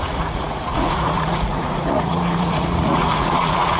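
Bicycle tyres rolling through dry fallen leaves, a steady rustling noise with wind on the microphone, growing louder near the end. A faint steady hum runs underneath.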